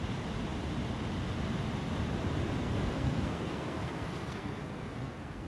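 Winter Black Sea surf breaking and washing along a concrete groyne: a steady rush of churning water and foam that swells a little midway.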